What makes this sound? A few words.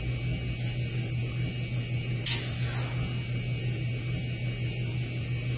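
hum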